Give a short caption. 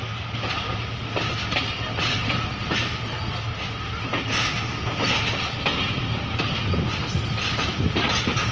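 Passenger coach wheels running over rail joints and switches as the train pulls out of the station, giving irregular sharp clicks over a steady low rumble. Heard from the coach's open doorway.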